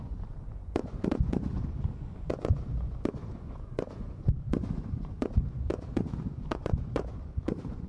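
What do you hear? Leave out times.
Fireworks display.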